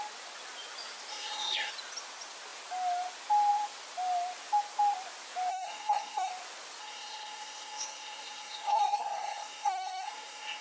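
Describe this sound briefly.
Diamond doves cooing: runs of short, soft, low coo notes that step slightly up and down in pitch, coming in three bouts.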